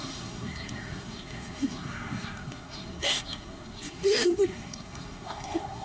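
A woman crying and sobbing, with a few short wavering cries, the loudest about four seconds in. Birds call faintly in the background.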